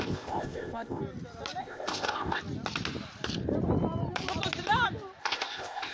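Scattered gunfire from an armed clash, a dozen or more sharp cracks at irregular intervals, with men shouting nearby.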